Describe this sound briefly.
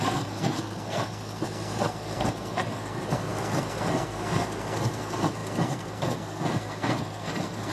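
Tractor-driven stone crusher running: the tractor engine works steadily under a dense, rapid pulsing clatter from the machine, with a constant low hum underneath.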